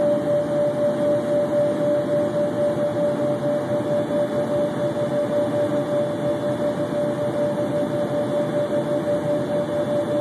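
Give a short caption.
Steady in-flight cabin noise of an Embraer Phenom 100 light jet: an even rush of airflow and engine noise with one strong, steady hum that wavers slightly in loudness.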